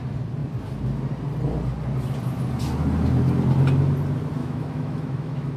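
Low, steady rumble of road traffic engines, swelling about three seconds in, with a few faint clicks.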